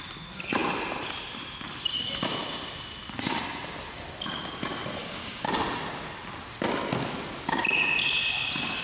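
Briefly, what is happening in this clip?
Tennis rally on an indoor hard court.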